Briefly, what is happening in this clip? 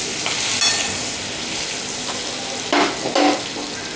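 Jaggery lumps sizzling softly in melted butter in a metal kadai while a metal spoon stirs and scrapes them.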